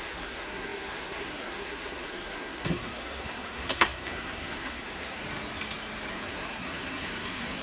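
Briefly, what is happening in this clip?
Interior of an LM-68M3 tram: a steady hum with a constant low tone.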